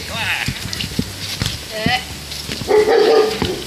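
A dog barking: a short bark about two seconds in and a louder, longer one about three seconds in.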